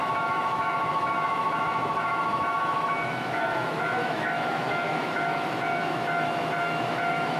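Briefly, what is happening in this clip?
Tokyu Setagaya Line 300-series tram standing at the platform.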